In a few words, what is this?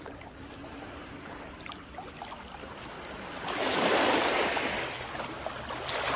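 waves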